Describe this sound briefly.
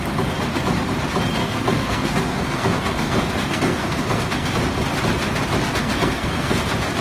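Automatic vibrating waste stripping machine and counting paper stacker running in line with a corrugated box printing machine, a dense, steady mechanical noise from the vibrating stripper and its belt conveyors as die-cut paperboards pass through. A faint high tone comes and goes.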